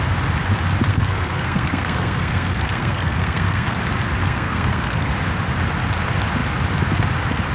McKinley St NW, Ramsey, MN, USA - Ramesy - Staples Subdivision
Recording made next to the Staples Subdivision rail road tracks in Ramsey, Minnesota. One train goes by during the recording. It was a rainy March day and the recorder was being sheltered by a cardboard box so the sound of the rain on the box can be heard aas well as drops falling on the windscreen. This location is adjacent to a garbage truck depot as well as a gravel pit so noises from that can also be hear. Nearby Highway 10 traffic can be heard as well.
This was recorded with a Zoom H5